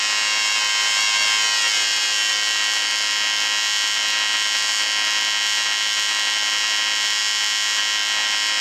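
AC TIG welding arc on aluminum from an Everlast PowerTIG 255EXT set to soft square wave, 125 amps and 110 Hz AC frequency, making a steady buzz.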